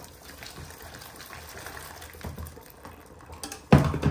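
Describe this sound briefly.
Hot water poured into a steel pot of mushrooms and flour roux while a wire whisk stirs it.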